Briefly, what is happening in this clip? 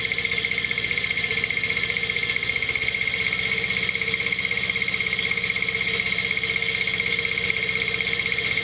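Yanmar 2210B compact tractor's diesel engine running steadily under load while driving a PZ CM 135 drum mower through standing hay, with a steady high whine over the engine.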